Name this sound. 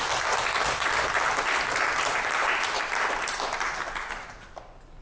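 applause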